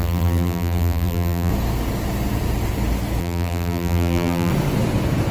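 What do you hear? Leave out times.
Steady low rumble of a Mitsubishi Pajero's engine and its tyres on brick paving, heard from inside the cabin while driving.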